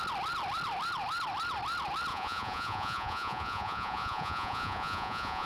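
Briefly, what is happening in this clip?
Police vehicle's siren sounding a continuous fast yelp.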